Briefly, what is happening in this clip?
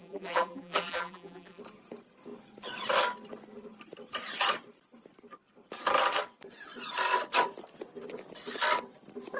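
Makita cordless impact driver driving screws into pine boards.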